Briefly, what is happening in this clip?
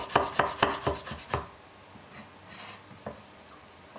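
Chef's knife mincing garlic cloves on a wooden cutting board.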